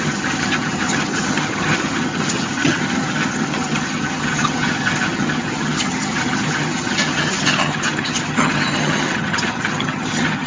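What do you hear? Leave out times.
Eating by hand from a plate: a few sharp clicks and taps of fingers and food against the plate.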